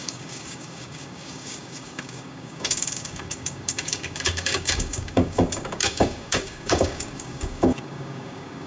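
An Anschutz 1416 .22 LR bolt-action rifle being handled and readied for firing. It gives a quick run of sharp metallic clicks and clacks, the loudest clustered between about five and eight seconds in.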